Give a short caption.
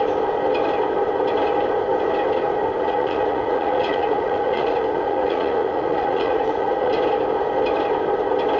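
A steady mechanical running sound, a whine made of several held tones.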